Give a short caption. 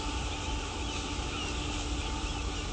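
Harbour ambience: a steady mechanical hum over a constant wash of noise, with a low rumble of wind on the microphone.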